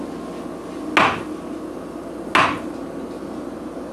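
Chinese cleaver cutting down through tofu onto a wooden cutting board: two sharp knocks, about a second and a half apart.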